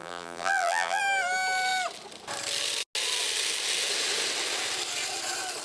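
A rooster crowing once, about half a second in: a few short rising notes and then a long held final note. After a short break in the sound, a steady hiss fills the rest.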